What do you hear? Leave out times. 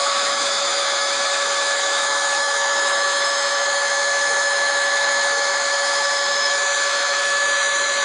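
Router on a drawer-slide CNC machine cutting lettering into pine, together with a Dyson vacuum sucking the dust away at the bit and the stepper motors driving the axes.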